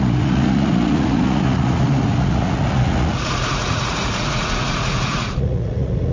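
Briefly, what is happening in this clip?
Pickup trucks and other traffic passing in the street, with a steady engine drone throughout.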